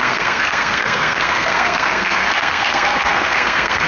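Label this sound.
audience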